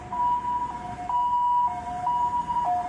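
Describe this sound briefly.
Ambulance siren alternating between a high and a low note, the hi-lo two-tone wail, over heavy traffic rumble.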